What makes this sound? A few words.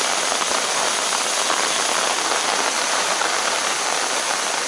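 rain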